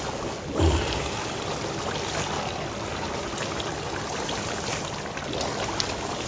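Hot oil sizzling steadily in a large wok of chili, fish and shrimp sauce, with a single dull thump about half a second in.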